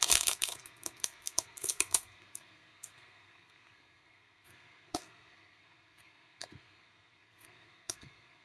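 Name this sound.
card pack wrapper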